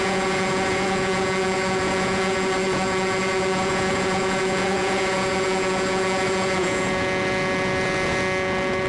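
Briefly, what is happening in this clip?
A model C-124 Globemaster's motors and propellers droning steadily in flight, heard from a camera on the wing. Several close pitches beat against each other.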